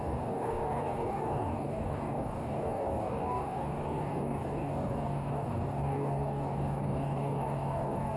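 Steady low rumble of city road traffic with a constant low hum underneath; no peacock call.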